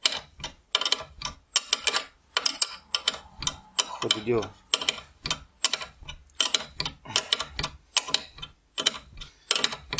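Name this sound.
bearing puller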